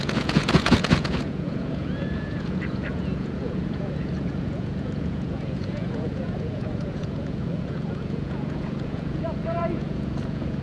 Soundscapes > Nature
054 DMBPARK DUCKS WATER WING-FLAP
Sounds recorded between Jardim Botânico and Convento de São Francisco (Coimbra, Portugal, 2018). Recorded with Zoom H4n mk1, using either built-in mics, Røde shotgun (I forgot which model...) and different hydrophones built by Henrique Fernandes from Sonoscopia.
park, water, ducks, wing-flap